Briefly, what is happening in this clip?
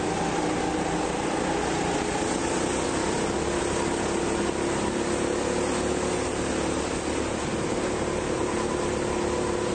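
Go-kart engine heard from on board under racing load, its pitch climbing and falling several times as the kart accelerates out of corners and slows into them, over a steady hiss.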